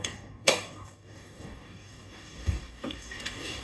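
A couple of sharp clicks or knocks in the first second, then faint room noise with a low hum and two light taps about three seconds in.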